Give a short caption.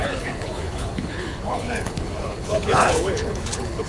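One-wall handball rally: sharp slaps of the ball off hands.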